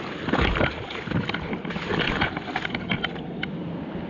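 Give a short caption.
Surf washing over a coral reef flat, with wind on the microphone.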